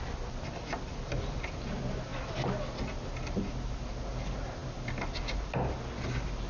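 Scattered light wooden clicks and taps as a wooden crossbar is worked into the notched side bar of a Masterpiece Monet Pro stretcher bar frame, with one sharper knock near the end.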